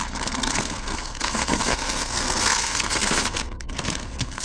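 A paper sandwich wrapper being unwrapped and crumpled by hand: continuous crinkling packed with sharp little crackles.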